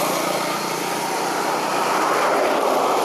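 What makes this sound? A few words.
engine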